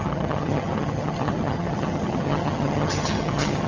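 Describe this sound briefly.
Steady low rumbling and rustling handling noise from a body-worn camera moving as its wearer walks.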